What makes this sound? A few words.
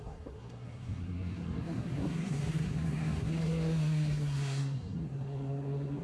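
motorcycle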